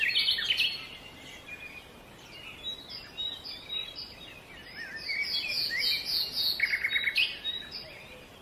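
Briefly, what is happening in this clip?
Several wild birds chirping and singing.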